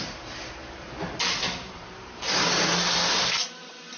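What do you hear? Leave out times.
Cordless drill with a socket running in short bursts as it backs out the nuts and screws holding a truck's front crash bar.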